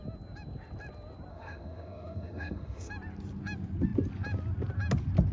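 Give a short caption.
Geese honking as they fly over.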